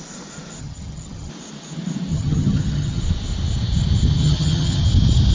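Insects trilling in a steady high chorus that pulses about five times a second. From about halfway through, a low rumbling noise on the microphone grows louder and takes over as the loudest sound.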